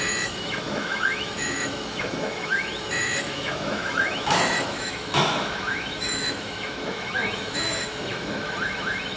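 Surface grinder plunge grinding a metal block: the wheel hisses against the work in short bursts with each pass of the reciprocating table. Short rising whines recur throughout.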